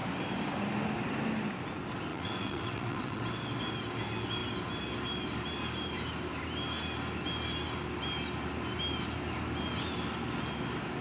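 Steady rumble of vehicle engines and road noise, with a bird repeating a short chirping call about twice a second from about two and a half seconds in until near the end.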